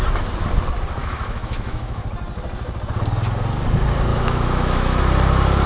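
Motor scooter engine running as it is ridden along, growing louder about halfway through as the rider speeds up.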